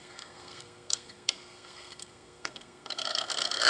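Eagle thumb-pump oil can clicking as it squirts oil onto the lathe carriage ways: a few separate clicks, then a quick run of clicks near the end.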